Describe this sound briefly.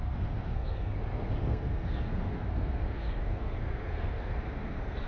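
Car driving along a city street.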